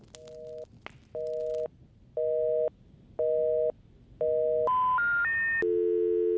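Telephone tones: a busy signal of five short beeps, about one a second, then the three rising notes of a special information tone, then a steady dial tone from about five and a half seconds in.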